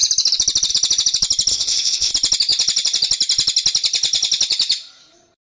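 A songbird singing one rapid, high trill of evenly repeated notes, about twelve a second. It starts just after the beginning, lasts about five seconds and stops abruptly.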